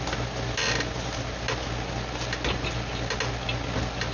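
Scattered soft clicks and smacks of eating by hand, chewing and picking at fried chicken, with a faint low hum underneath.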